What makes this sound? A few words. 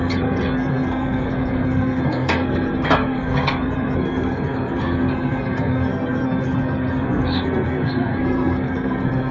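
hum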